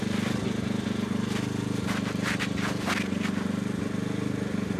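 Small engine running steadily at a constant speed, driving a water pump that drains a rice paddy. A few short clatters come around the middle.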